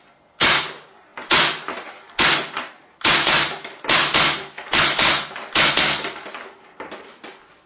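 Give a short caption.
Tokyo Marui H&K USP gas blowback airsoft pistol firing a long string of single shots, each a sharp crack of gas and the slide cycling.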